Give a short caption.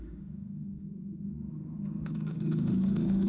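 An old overlock sewing machine starts up with a click.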